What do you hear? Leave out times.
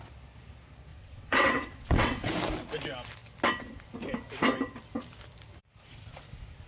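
Lifter straining at an atlas stone: quiet scuffs and small knocks.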